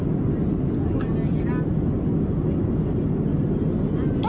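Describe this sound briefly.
Steady cabin noise of an airliner in flight: an even, low rush of engine and airflow noise that holds at one level throughout.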